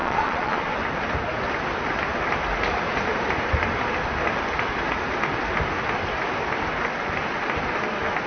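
Concert audience applauding steadily, many hands clapping into one dense, even wash.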